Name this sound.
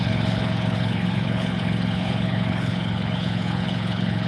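lawn tractor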